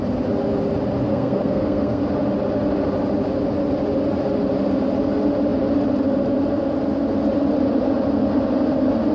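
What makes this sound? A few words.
bridge traffic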